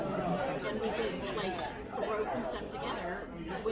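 Several people talking over one another at a restaurant table, with dining-room chatter behind.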